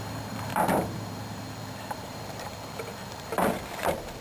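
Handling noise from the camera: a pair of sharp knocks and rattles, then two more near the end, as it is picked up and moved, over a low steady hum.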